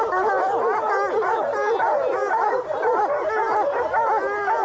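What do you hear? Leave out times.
A pack of bear hounds barking and bawling together, many voices overlapping without a pause: the treeing bark of dogs holding a bear up a tree.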